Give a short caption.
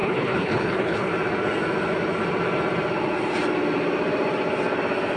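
Air compressor running steadily as it fills its tank: a continuous hum with several steady tones.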